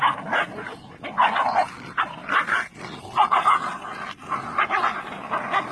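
Cane Corso puppies play-fighting, with short high yips and barks coming about twice a second.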